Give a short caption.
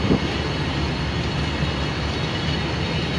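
Freight train of Cargowaggon bogie vans rolling past at speed: a steady rumble and clatter of wheels on the rails.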